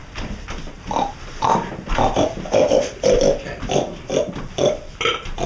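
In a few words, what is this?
pig grunts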